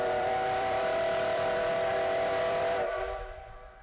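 Whistle of the steam locomotive C12 66, a C12-class tank engine, blowing one long blast: a chord of several steady tones over steam hiss, cutting off about three seconds in. It is the departure signal.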